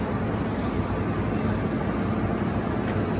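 A steady engine rumble with a constant low hum, like an idling vehicle engine, with one faint brief click about two and a half seconds in.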